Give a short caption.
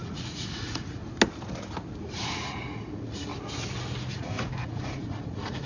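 Hands working among hoses and hose clamps in an engine bay: a few clicks and knocks.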